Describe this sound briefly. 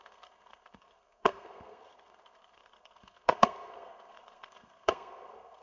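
Falcon Rising consumer firework cake firing shot after shot.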